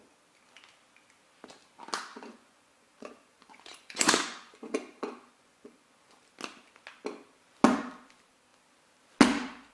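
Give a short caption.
Nike Air Max 90 sneakers stomping on a small plastic-and-metal toy truck, with irregular cracks, crunches and clicks as plastic shards and the metal cab are crushed and scraped against a board.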